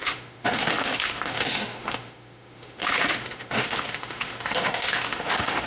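Glass canning jars, a plastic canning funnel and a metal sheet pan clinking and clunking as raw chicken pieces are dropped into the jars: clusters of short knocks and taps over a faint low hum.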